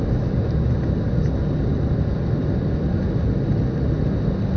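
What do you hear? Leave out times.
Cabin sound of an Embraer ERJ-195's GE CF34-10E turbofans as the jet taxis onto the runway: a steady engine rumble at taxi power with a thin, high steady tone over it.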